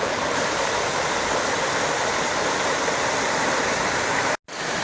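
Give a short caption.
Shallow rocky river rushing steadily over stones and small cascades.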